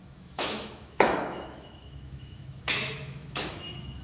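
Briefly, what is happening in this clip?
Body percussion in a stomp dance: about twenty sharp hand claps and foot stomps on a wooden floor at an uneven rhythm, each ringing on briefly in the bare room.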